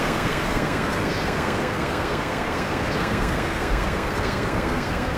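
Outdoor ambience: a steady background hiss with a few short, high bird chirps scattered through it.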